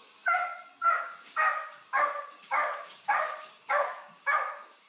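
Dog barking over and over in a steady run of about two barks a second.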